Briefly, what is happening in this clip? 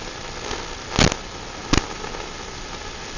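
Steady hiss of static broken by about six short, sharp crackling bursts, the noise track recorded from the FPV video receiver.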